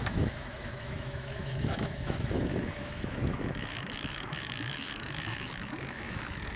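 Boat motor running at trolling speed, with wind buffeting the microphone and the mechanical rattle of a trolling reel on a bent rod.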